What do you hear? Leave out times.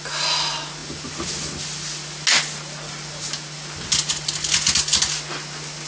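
Typing on a laptop keyboard.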